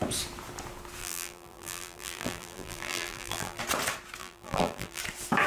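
A paper booklet being handled: rustling paper with a few light taps and clicks, over a faint steady hum.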